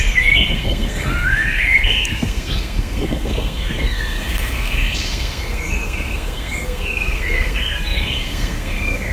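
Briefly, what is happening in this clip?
Many wild birds singing and calling, short chirps overlapping throughout.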